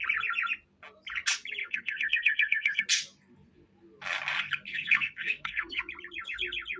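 A male budgerigar warbling: runs of fast, evenly pulsed trilled chatter, broken by a short pause about halfway through, with a few sharp chirps near the end.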